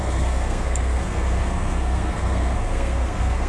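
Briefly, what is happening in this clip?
Boat's engine running with a steady low rumble.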